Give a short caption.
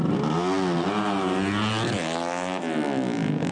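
Tuned 150 cc drag-bike engines running loud at a fast idle.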